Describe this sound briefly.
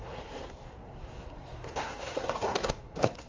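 Plastic packaging bag crinkling and rustling in irregular bursts as it is pulled off a newly unboxed 3D printer.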